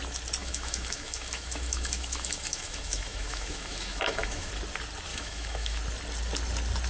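Eggs frying in butter in an aluminium nonstick pan over an alcohol stove: a steady crackle of many small pops, with a low hum underneath. A single knock comes about four and a half seconds in.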